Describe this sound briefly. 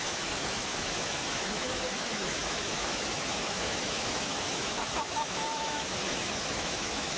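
Waterfall: a loud, steady rush of falling water.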